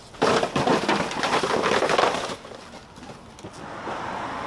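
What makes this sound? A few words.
plastic bag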